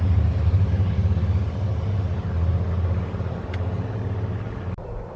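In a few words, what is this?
motor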